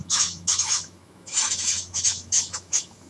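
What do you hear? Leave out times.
Red felt-tip marker writing a word in cursive on paper: a series of short scratchy strokes in quick runs, with brief pauses between them.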